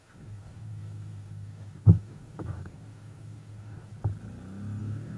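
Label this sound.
SUV engine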